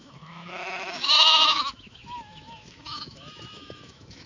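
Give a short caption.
Lambs bleating repeatedly: several loud, quavering calls with quieter bleats in between.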